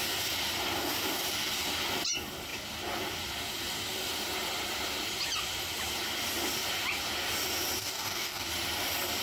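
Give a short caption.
A steady hiss of background noise.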